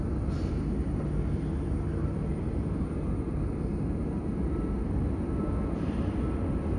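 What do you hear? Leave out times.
Underground metro platform ambience.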